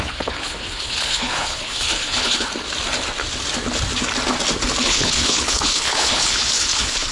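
Mountain bike tyres rolling over dry fallen leaves on a dirt trail: a crunching, crackling haze with many small irregular knocks over bumps and a low rumble underneath.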